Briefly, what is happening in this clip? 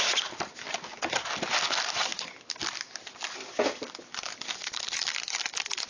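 Plastic shrink wrap and foil trading-card packs crinkling and tearing as a sealed card box is unwrapped and opened and its packs are torn open. It comes in three long stretches of dense crackling.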